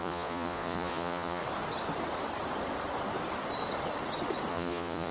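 Small birds singing in a spring forest: scattered short, high chirps and one quick trill about two seconds in, over a steady outdoor background hiss.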